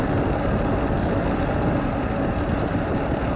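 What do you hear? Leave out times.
Steady rushing wind and road noise from a bicycle-mounted camera riding along at speed, with no distinct events.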